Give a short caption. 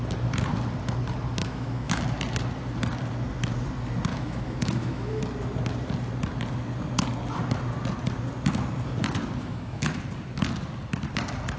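A size 2 soccer mini ball being juggled, its light taps off the feet repeating irregularly.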